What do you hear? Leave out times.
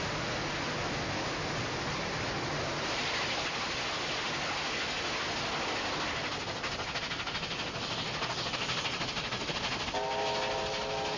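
NSW 38 class steam locomotive under way, a steady loud rush of exhaust and running noise.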